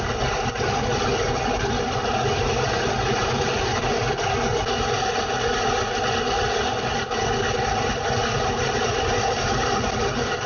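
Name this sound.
car interior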